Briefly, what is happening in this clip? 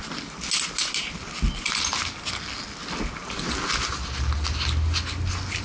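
Handling sounds: scattered sharp clicks of steel locking pliers being set and clamped, with rustling of a cloth wrapped around a sprayer valve part.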